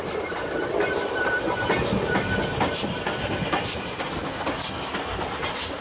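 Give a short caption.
DT668, a 2-8-2 steam locomotive, rolling slowly past, its wheels clicking over the rail joints.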